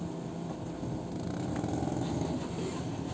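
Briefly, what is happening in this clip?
Road traffic: motor vehicles going by on the street with a steady low engine hum.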